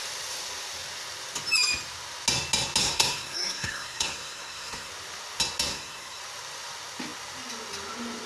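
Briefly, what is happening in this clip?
Chicken tenderloins and sliced mushrooms sizzling in a stainless steel pot, with a utensil stirring and clinking against the pot in several short bursts.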